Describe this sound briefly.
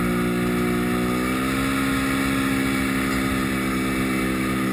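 Yamaha snowmobile engine running under throttle, its pitch rising and falling as the rider works the throttle.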